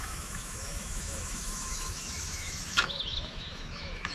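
Fishing line hissing off the spool of a spinning reel as a cast flies out, stopping with a sharp click about three seconds in. Faint bird chirps follow.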